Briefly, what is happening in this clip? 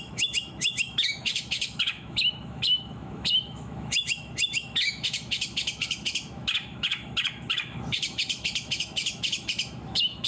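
Long-tailed shrike (cendet) singing loud, fast runs of sparrow-like chirps, imitating Eurasian tree sparrow calls.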